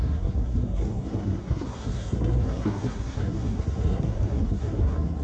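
Wind buffeting the microphone over water splashing and rushing along the side of a boat's hull as it moves through choppy sea.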